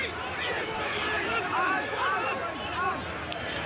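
Stadium crowd noise: many voices shouting and cheering at once over a steady roar.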